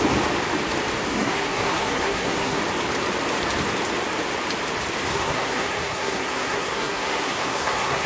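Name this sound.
rain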